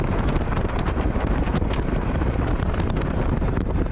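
Steady rush of wind buffeting the microphone aboard a motorboat under way at sea, mixed with the boat's running noise and water.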